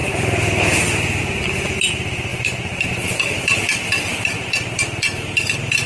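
Wood fire crackling with sharp irregular snaps, several a second, starting about one and a half seconds in, over a steady low engine-like rumble.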